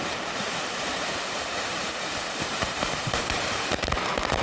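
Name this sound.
applause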